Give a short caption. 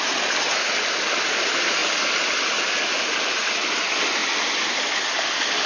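Steady, even rushing noise like running water, with a few faint clicks.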